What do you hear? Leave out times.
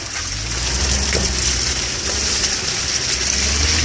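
Porsche Cayenne S engine revving up and down as the SUV drives along a muddy track, with the tyres sloshing through mud and puddle water.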